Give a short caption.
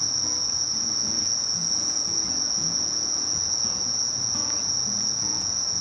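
Singing crickets or similar insects: one steady, unbroken high-pitched trill.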